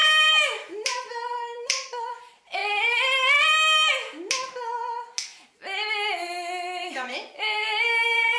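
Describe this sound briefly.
Two women's voices singing a wordless vocal exercise in the high register.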